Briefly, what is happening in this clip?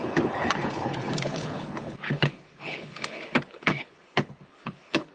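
Cookware and utensils being handled.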